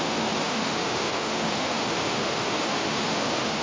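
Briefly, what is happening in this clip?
Torrential rain pouring steadily onto the station roof, tracks and platform, with water streaming off the roof edge.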